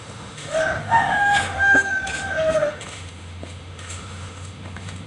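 A rooster crowing once, a drawn-out call of about two seconds, with the light clinks of a spoon stirring flour in a steel bowl.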